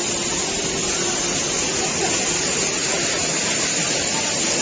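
Steady, unbroken rush of water falling over a waterfall.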